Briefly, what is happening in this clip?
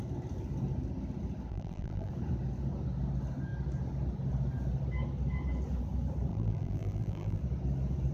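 A moving GO Transit commuter train heard from inside the coach: steady rumble and a low drone as it runs.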